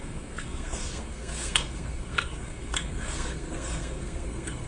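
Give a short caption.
Close-up chewing and mouth sounds of a person eating rice by hand: irregular wet smacks and clicks as he chews, over a steady low background hum.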